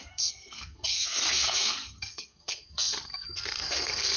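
A plastic toy excavator's bucket, pushed by hand, scraping and scooping loose sand in irregular rustling bursts. A thin, steady high whine starts about three seconds in.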